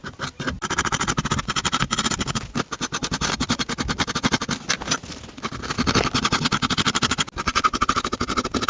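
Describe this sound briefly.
A stiff brush and a metal pick scrub and scrape flaking paint and corrosion off a diecast model car body.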